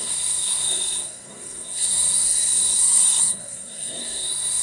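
Darsonval high-frequency comb buzzing with a high-pitched electrical squeal from the discharge through its glass comb electrode. The squeal comes in three spells of one to two seconds, with short quiet gaps as the electrode moves against the scalp, and is loudest in the middle spell.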